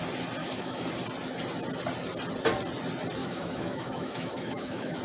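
Beef and peas sizzling steadily in a skillet as a wooden spoon stirs them, with a small knock about two and a half seconds in.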